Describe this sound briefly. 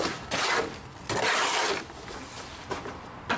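Trowel scraping and stirring wet Rapid Set mortar mix in a plastic mortar tub.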